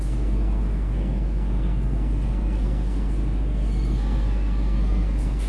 Balti Jaama Kohvik, Tallinn, Estonia - Cheburek commons
A genuine blend of pan- and post-Soviet cultures, a low-threshold eatery for all, and a genuine common of sorts, wrapped in the smell and sound of chebureki deep in the frying.